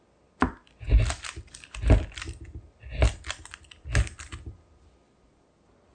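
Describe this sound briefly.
A large kitchen knife chopping a bar of dark chocolate on parchment over a wooden cutting board: each stroke is a crisp crack of the chocolate with a knock of the blade on the board.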